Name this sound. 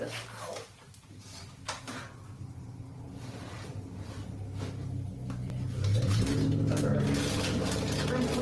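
plastic bag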